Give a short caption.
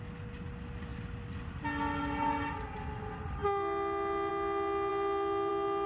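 ALCO WDM-3A diesel locomotive's multi-tone air horn sounding in long blasts as it comes up and passes at speed.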